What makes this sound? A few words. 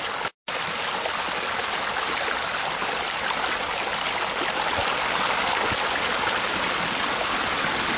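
running water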